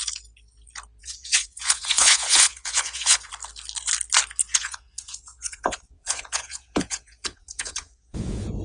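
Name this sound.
slime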